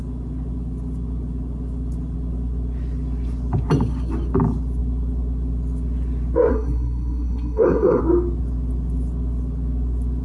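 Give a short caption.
Steady low hum throughout.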